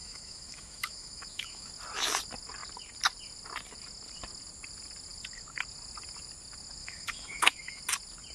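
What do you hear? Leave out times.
Close-up sounds of a person eating fish and rice with the fingers.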